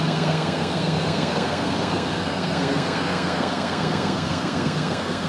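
Canal tour boat's engine running steadily underway, a low even hum over a steady rush of water and wind.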